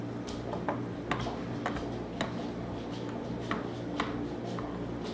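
Plastic pegs clicking into the holes of a Trouble game board: a dozen or so light, sharp clicks, roughly two a second, as a peg is moved along space by space.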